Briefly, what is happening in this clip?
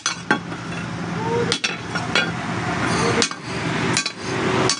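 Hammer blows on red-hot leaf-spring steel on an anvil, forging a machete blade.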